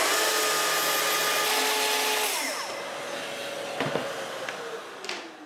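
Festool TS55 plunge track saw, fitted with a 28-tooth universal blade, ripping a thick board along its guide rail, with dust extraction running. The cut ends about two and a half seconds in, the sound drops, and the pitch falls away as the motor winds down, with a couple of sharp knocks near the end.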